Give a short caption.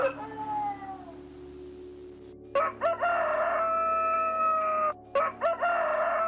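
Rooster crowing.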